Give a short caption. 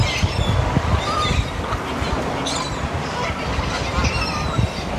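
A flock of Canada geese honking, scattered calls throughout.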